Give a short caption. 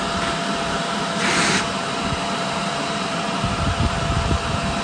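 Vacuum cleaner running steadily with a steady whine, its hose wand sucking dust out of the cloth outer bag of a Sanitaire upright vacuum.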